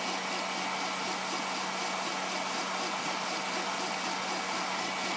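Bukobot 3D printer running a fast print: its stepper motors whir in a quick, busy flutter as the print head darts over the bed, over a steady hum.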